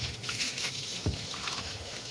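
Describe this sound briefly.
Water running from a hose into a tub of soapy water, trickling and splashing onto a soaked fleece blanket as it is rinsed, with scattered small splashes.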